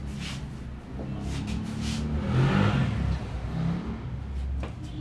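A motor vehicle engine passing by, swelling to a peak about halfway through and then fading, over a steady low hum, with a few light clicks.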